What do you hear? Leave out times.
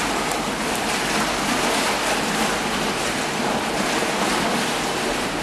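Pool water lapping and splashing around a swimmer as she strokes through it, a steady watery hiss with no single loud splash.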